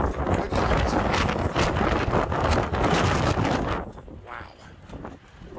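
Wind buffeting the phone's microphone in a loud rumbling rush that eases off sharply about four seconds in.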